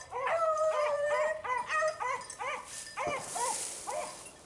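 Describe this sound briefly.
Several beagles baying together on a rabbit hunt: a dense run of overlapping short, yelping barks mixed with longer drawn-out bawls.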